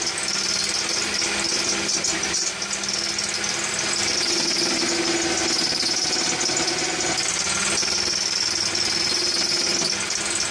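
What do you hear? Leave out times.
Electric hand drill running steadily as the drive motor of a homemade wood lathe, with a hand chisel scraping the spinning wooden workpiece. The high cutting noise rises and falls as the tool is worked along the wood.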